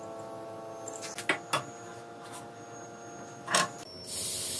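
A few light metal clicks as a thread tap is handled and seated in a bar tap wrench. About four seconds in comes a short steady hiss of aerosol cutting oil sprayed through a red straw onto the drilled steel block.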